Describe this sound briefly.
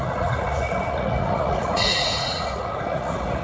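Model railway sound over steady exhibition-hall noise.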